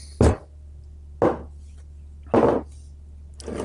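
Three sharp knocks about a second apart, the first the loudest, as a Mesa Boogie F30 amplifier's metal chassis is handled and turned around on a workbench, with a soft rustle of handling near the end.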